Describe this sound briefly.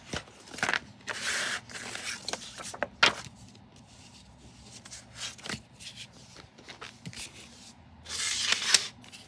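A paper CD booklet being handled and its pages turned, in several short rustles.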